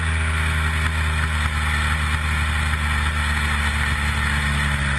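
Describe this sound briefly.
Nitro glow engine of a Big Stik 60 RC airplane, heard from a camera mounted on the plane, running in flight.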